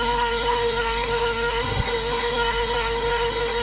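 Steady electrical hum with no speech, with a single faint low thump about two seconds in.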